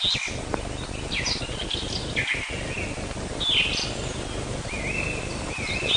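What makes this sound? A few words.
songbird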